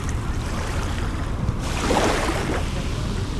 Pirita Beach Tallinn, waterfront
recording from the Sonic Surveys of Tallinn workshop, May 2010